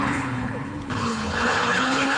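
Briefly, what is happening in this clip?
Race car engine accelerating hard along the course, its pitch climbing and dropping with gear changes.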